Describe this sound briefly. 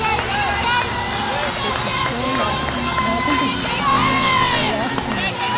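Softball players calling out and chattering from the field and dugouts, overlapping distant voices.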